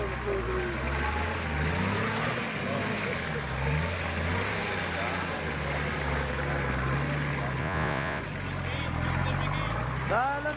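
Engine of a lifted Nissan Patrol 4x4 working under load as it crawls over a steep rutted dirt step, its revs rising and falling several times and dropping near the end. Spectators' voices are heard, with a loud call near the end.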